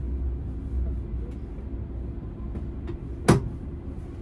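Steady low hum in a stationary tram's driver's cab, with a few faint clicks and one sharp, loud click about three and a half seconds in.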